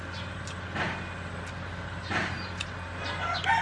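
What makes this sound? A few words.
rooster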